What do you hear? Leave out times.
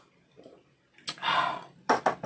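A person drinking juice from a glass mug.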